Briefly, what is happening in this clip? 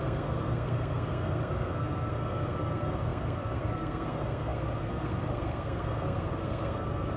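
15 HP Dantco bow-tie mixer running unloaded: its motor turns the disperser shaft and bow-tie blade with a steady low hum and a steady whine.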